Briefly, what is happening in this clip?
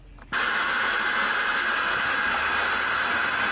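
Radio receiver hissing with loud static through its speaker. The static cuts in briefly, drops out.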